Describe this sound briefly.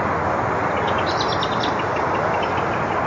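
Steady rush of river water.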